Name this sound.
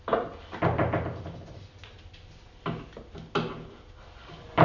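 wood knock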